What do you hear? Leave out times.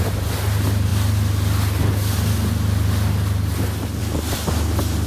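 Motorboat under way through choppy sea.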